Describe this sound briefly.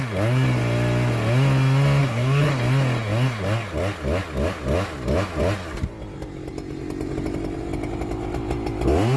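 Husqvarna 3120XP chainsaw, a large two-stroke, cutting through a big log at full throttle, its engine note wavering as it bogs under load.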